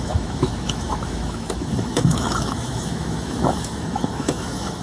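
Steady low rumble inside a parked car, with a few faint clicks and taps of small handling noises. The sound breaks off briefly near the end.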